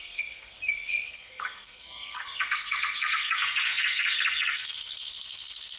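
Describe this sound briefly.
Several wild songbirds singing and calling at once, with overlapping whistled phrases and chirps.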